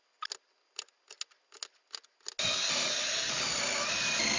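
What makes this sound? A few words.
cordless drill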